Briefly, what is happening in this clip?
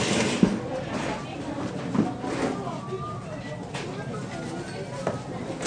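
A serving spoon scraping and stirring cooked rice in a large aluminium pot, with a few sharp clicks of the spoon against the pot. Voices chatter in the background.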